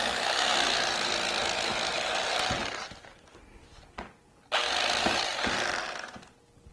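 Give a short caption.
Electric carving knife running and sawing through the crusts of a sandwich made with partly frozen bread.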